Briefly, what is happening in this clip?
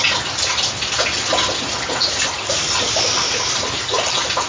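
Wet chewing and lip-smacking, with many small irregular sticky clicks from fingers working rice, sambal and fried catfish.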